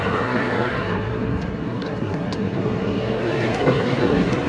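Steady machine hum and rushing noise, with a few faint light clicks.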